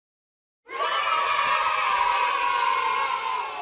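A group of children cheering together. It starts abruptly about a second in, holds for about three seconds, then tails off.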